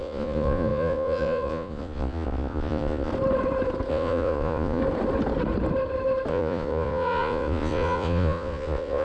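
Mountain bike ridden down a trail: a steady buzzing hum that breaks off a few times, over a rough rumble from the tyres on the ground and wind on the microphone.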